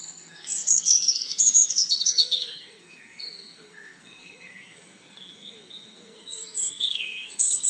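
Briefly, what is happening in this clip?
Songbirds chirping and singing outdoors, a steady run of short, high phrases with some louder bursts.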